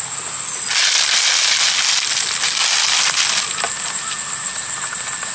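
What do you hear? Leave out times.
Steady, high-pitched insect chirring.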